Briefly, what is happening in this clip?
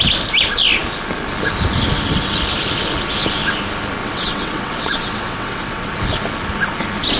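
Small songbirds singing.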